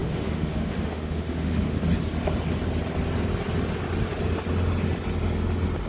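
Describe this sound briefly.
A car driving, heard from inside the cabin: a steady low rumble of engine and tyres.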